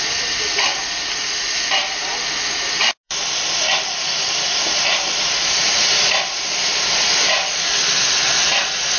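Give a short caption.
Standing Bavarian Pt 2/3 steam tank locomotive 70 083 hissing steam steadily.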